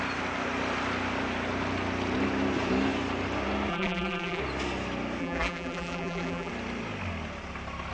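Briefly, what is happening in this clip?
Rock-crawler buggy's engine revving in repeated bursts, its pitch rising and falling as it works the buggy up a steep rock ledge.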